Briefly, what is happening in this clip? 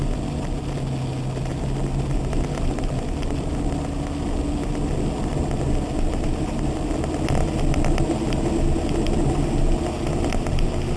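Motorcycle engine running steadily while riding, heard from on the bike.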